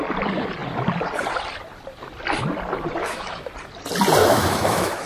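Kayak paddle strokes splashing through river water, three surges of splashing and dripping, the last the loudest.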